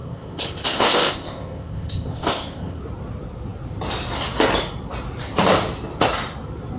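Small plastic toy pieces clattering and knocking as they are picked up and sorted by hand, in a few irregular bursts.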